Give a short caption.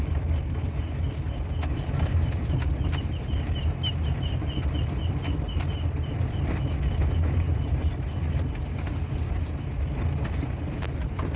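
Engine and road rumble of a 1990 Daihatsu Zebra under way, heard from inside the cabin, running steadily.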